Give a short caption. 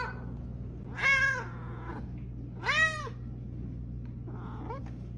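Long-haired cat meowing.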